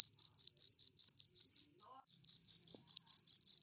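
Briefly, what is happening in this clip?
A cricket chirping loudly in a fast, even run of pulses.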